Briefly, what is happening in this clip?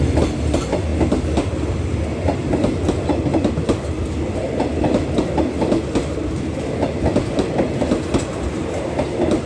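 Passenger train coaches rolling past at close range.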